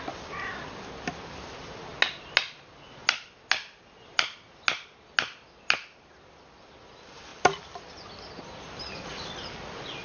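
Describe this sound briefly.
Hatchet striking green wood.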